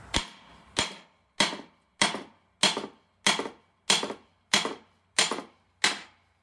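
Eleven hammer blows in a steady rhythm, about one and a half a second, on the end of a Polaris ProStar 570 crankshaft. Each sharp strike rings briefly. The blows are driving the pressed-in crankshaft out of its bearings in the engine case half.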